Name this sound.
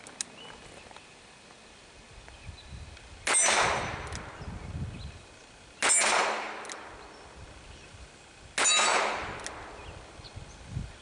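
revolver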